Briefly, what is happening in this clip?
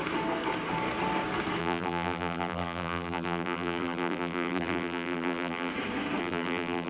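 Model train rolling along its track, a steady running rumble with rapid, uneven clicking of the wheels over the rail joints.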